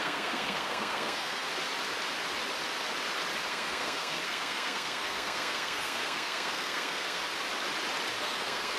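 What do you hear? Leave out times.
Mountain stream water rushing steadily over rocks, with faint high chirping at times.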